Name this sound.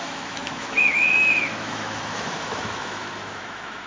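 whistle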